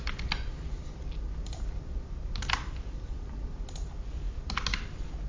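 Computer keyboard typing and clicks: scattered single keystrokes and short runs as numbers are typed in, over a low steady hum.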